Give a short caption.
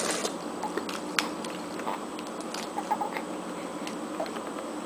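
Scattered light crinkles and clicks of aluminium foil being handled as a baby picks at a foil-wrapped baked sweet potato.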